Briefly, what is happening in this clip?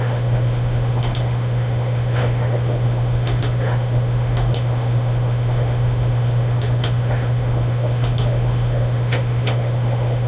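Computer mouse clicking.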